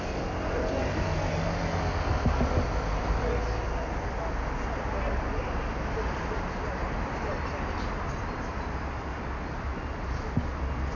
Soundscapes > Urban
Busy Street, Day, Buses, Cars 2, 2OA - Spatial Audio
Busy street during the day with a lot of traffic, Wood Green, London. Recorded with Reynolds 2nd Order Ambisonics microphone, the audio file has 9 tracks, already encoded into B-Format Ambisonics. Can be encoded into binaural format.
2OA, Ambience, Ambisonics, AmbiX, Binaural, Bus, Busy, Cars, City, City-Ambience, Day, Free, Immersive, Immersive-Audio, Multichannel, O2A, Road, Spatial, Spatial-Audio, Street, Traffic, Transport, Travel, Urban, Walking